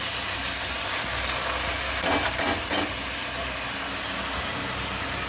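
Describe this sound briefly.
Red amaranth leaves frying in hot oil with garlic in a wok, a steady sizzle.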